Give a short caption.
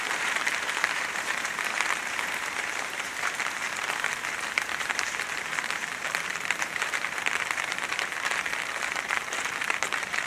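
Steady rain falling, a dense even hiss of countless small drop hits.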